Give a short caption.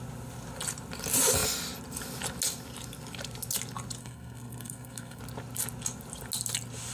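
A person chewing and smacking food close to the microphone, with many short wet clicks and crunches.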